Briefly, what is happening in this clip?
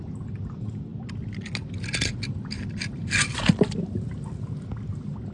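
Small toy cars being handled and set down on a rough concrete pool edge.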